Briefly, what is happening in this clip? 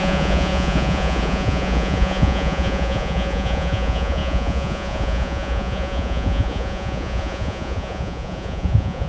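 Yanmar EF725T tractor's diesel engine running steadily in the field, with a faint steady whine above it and a few knocks.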